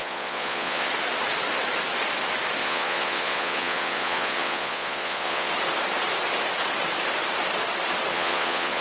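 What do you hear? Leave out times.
Waterfall pouring through a hole in the rock and splashing into a shallow plunge pool: a steady, even rush of falling water.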